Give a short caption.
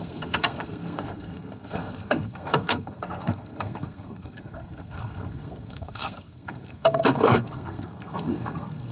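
Scattered knocks and clicks on a small fishing boat as a gillnet is brought in, with a louder burst of clatter late on.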